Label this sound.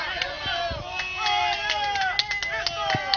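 crowd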